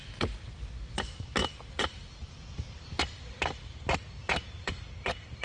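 Hultafors hatchet chopping side branches off a dead-wood stick: a quick series of sharp wooden knocks, about two to three a second, with a short pause about halfway through.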